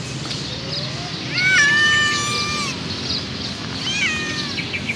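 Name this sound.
cat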